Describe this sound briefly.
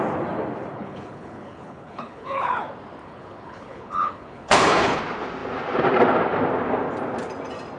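Ceremonial artillery firing a gun salute.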